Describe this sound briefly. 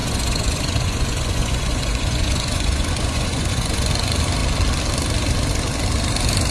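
Steady rumble of surf breaking on the beach, mixed with the engines of fishing boats running in the channel.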